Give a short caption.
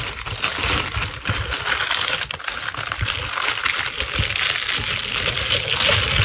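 Clear plastic packaging crinkling continuously as it is handled and pulled open.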